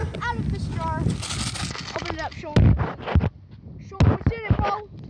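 A boy talking, with two sharp, loud thumps about two and a half and four seconds in.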